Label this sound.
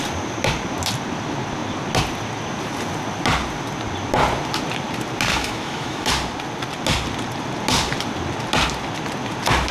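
machete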